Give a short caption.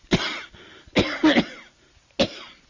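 An elderly man coughing into a close microphone.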